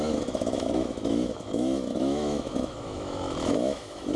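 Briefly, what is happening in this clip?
Two-stroke engine of a 2019 Beta Xtrainer dirt bike being ridden, its pitch rising and falling with the throttle and dropping briefly many times as the throttle is rolled off.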